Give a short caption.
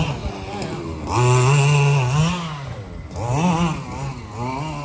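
A 25 cc two-stroke petrol engine in an FG Marder large-scale RC buggy, revving up and down under throttle as it drives the track.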